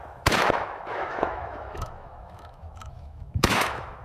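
Semi-automatic shotgun firing at doves: one shot about half a second in and two more near the end, each with a short echo trailing off. Fainter pops sound between.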